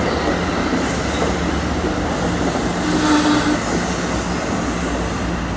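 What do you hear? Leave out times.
NJ Transit commuter train moving along the station track: a steady rumble of wheels on rail under a low hum.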